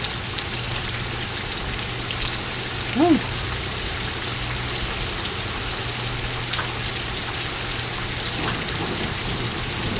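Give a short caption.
Steady rain falling during a thunderstorm.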